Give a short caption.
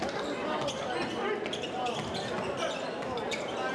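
A basketball being dribbled and bounced on a hardwood court during play, as short knocks under the steady chatter of a crowd of spectators.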